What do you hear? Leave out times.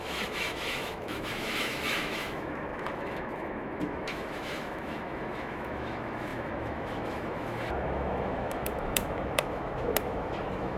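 A hand scrubbing the inside of a large aluminium pot in quick rubbing strokes. Later, a wood fire burns with a few sharp snaps.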